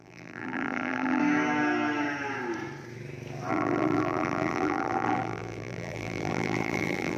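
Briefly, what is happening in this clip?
Calves mooing.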